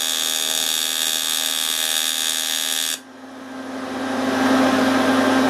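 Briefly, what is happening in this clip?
AC TIG welding arc buzzing steadily as silicon bronze filler is brazed onto a cast iron casting.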